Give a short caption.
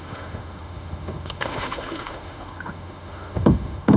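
Kayak paddling in shallow river water: paddle strokes splashing and dripping, with scattered small knocks.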